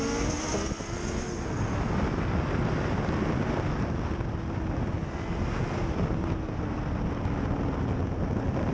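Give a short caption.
Motorcycle engine running under way, its pitch rising and falling with throttle and gear changes.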